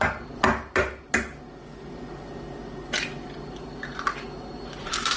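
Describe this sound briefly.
A metal spoon clinking against a saucepan and a stainless steel bowl.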